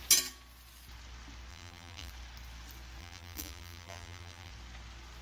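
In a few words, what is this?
cooking sounds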